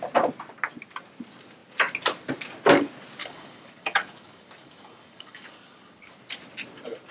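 Handling noise as papers and a laptop are moved about on desks: irregular sharp knocks and clicks with paper rustling. The loudest knock comes about two and a half seconds in.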